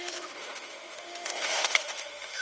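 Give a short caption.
Bubble wrap and plastic packaging crinkling and crackling as it is pulled and torn off a large box by hand.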